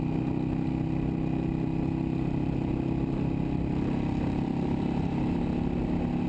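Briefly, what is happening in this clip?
Yamaha V Star 650 Custom's V-twin engine running steadily at highway cruising speed, heard from the handlebars with wind and road noise.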